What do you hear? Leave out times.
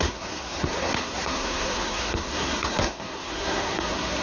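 Aerial fireworks bursting overhead.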